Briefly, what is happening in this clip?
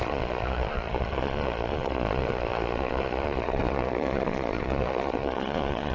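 Onewheel's tyre rolling over a gravel desert trail, a steady crunching gravel noise, with wind buffeting the action camera's microphone.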